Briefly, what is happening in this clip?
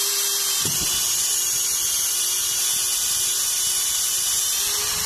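Cordless drill running under load, boring into MDF with a countersink wood drill bit.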